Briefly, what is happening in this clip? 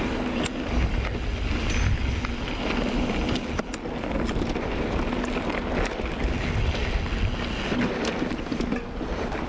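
Mountain bike rolling along a narrow dirt and stony singletrack: tyre noise on gravel with frequent clicks, knocks and rattles from the bike, and wind on the microphone.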